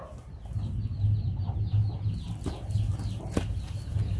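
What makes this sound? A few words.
animal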